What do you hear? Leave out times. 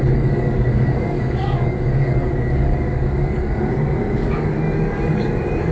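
Electric rack railcar of the Gornergratbahn running on its Abt rack line, heard from inside the cab.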